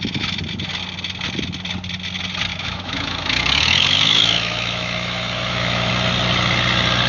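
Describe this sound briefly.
Engine of a tracked rice-sack carrier running steadily at low speed.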